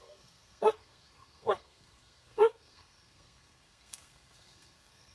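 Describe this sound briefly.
A dog barking in short, sharp single barks.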